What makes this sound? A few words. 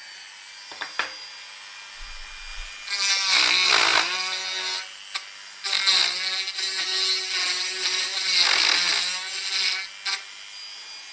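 rotary tool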